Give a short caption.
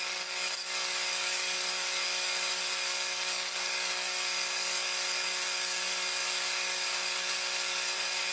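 Kubota compact tractor's diesel engine running steadily at a constant speed.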